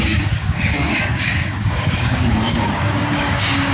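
Steady low rumble of outdoor background noise, with faint distant voices.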